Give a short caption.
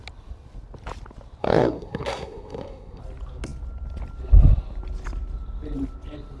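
Footsteps and scuffs over burnt debris, with scattered small clicks and crunches.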